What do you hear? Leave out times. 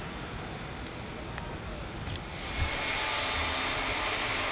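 Jet airliners taxiing at idle thrust: a steady rumble and hiss of the engines, with a low buffeting rumble underneath.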